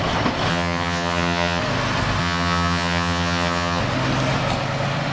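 Vintage heavy diesel truck engine running as the truck pulls slowly past, a steady low drone that grows a little stronger about four seconds in.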